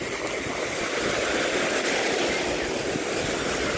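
Shallow sea surf washing up over wet sand, swelling a little about halfway through, with wind buffeting the microphone.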